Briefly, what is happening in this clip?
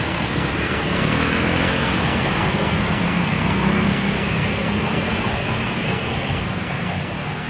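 Road traffic noise: engines running and tyres on the road as vehicles crawl past in congested traffic.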